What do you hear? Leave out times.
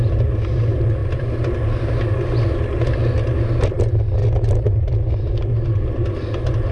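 Steady low rumble of wind and road noise from a road bicycle being ridden, picked up by a handlebar-mounted camera, with faint scattered ticks and rattles.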